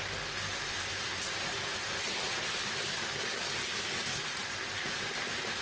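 Garlic sizzling in hot olive oil in a pot: a steady frying hiss with scattered small crackles.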